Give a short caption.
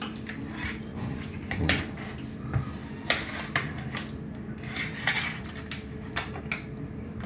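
Metal utensil scraping and clinking against a metal baking tray as a whole grilled fish is turned over, many short irregular clicks and scrapes over a steady low hum.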